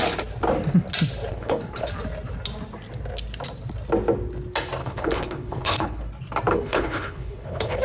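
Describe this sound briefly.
3/8-inch hand ratchet with a T40 Torx socket clicking in short runs as the bolts of a plastic body panel are backed out, with louder knocks and rattles of tool and plastic between the runs.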